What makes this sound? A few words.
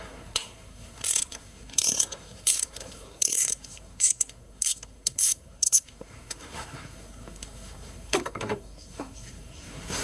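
ratchet wrench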